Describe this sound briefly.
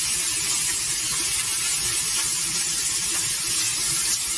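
Flour-dusted Atlantic herring frying in oil in a pan: a steady sizzle, with a few light clicks of a fork against the pan as the fish is turned.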